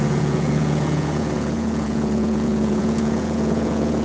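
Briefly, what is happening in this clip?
Light propeller airplane's engine running steadily on the takeoff, a loud continuous drone whose pitch changes only slightly.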